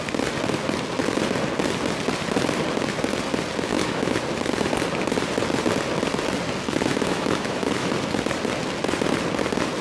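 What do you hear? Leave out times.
Fireworks going off: a dense, continuous stream of rapid sharp bangs and crackling.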